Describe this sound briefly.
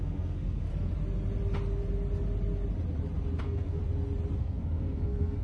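Scania K230UB city bus under way, heard from inside the cabin: a low, steady diesel rumble with the even whine of its ZF automatic gearbox.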